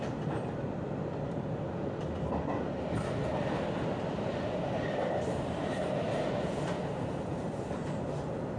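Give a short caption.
Hanshin 1000 series electric train running, heard from inside the driver's cab, with wheels clicking over the rails.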